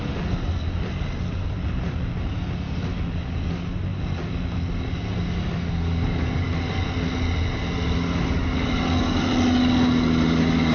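John Deere 4455 tractor's six-cylinder diesel engine running steadily under load as it drives through deep mud, growing louder as the tractor comes close near the end.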